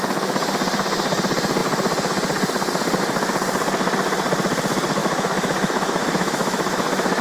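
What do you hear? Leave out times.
Radio-controlled scale model Little Bird helicopter in flight: a steady buzzing whir of its motor and rotors.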